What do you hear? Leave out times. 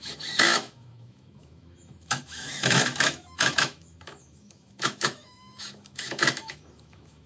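Cordless impact driver driving screws into wooden deck boards in a series of short bursts.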